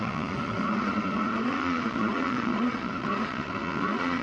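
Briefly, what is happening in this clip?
Snowmobile engine running under throttle while riding over snow, its revs rising and falling constantly.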